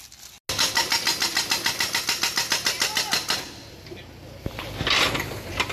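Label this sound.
hydraulic breaker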